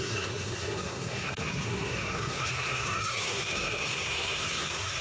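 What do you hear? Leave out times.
Small electric motors and gearboxes of radio-controlled scale trucks whining as they drive across sand, the pitch wavering with the throttle, over a steady low rumble of wind on the microphone.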